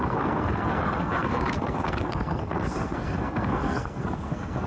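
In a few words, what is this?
wind noise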